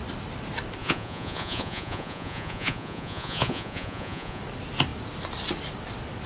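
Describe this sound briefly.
Playing cards from a Hasbro card-game deck being taken off the stack one at a time on a wooden table.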